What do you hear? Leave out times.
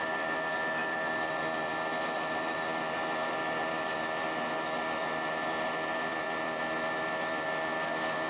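Cabin noise of an Airbus A320 in flight from its IAE V2527-A5 turbofan engines: a steady drone over hiss, with many steady tones held throughout.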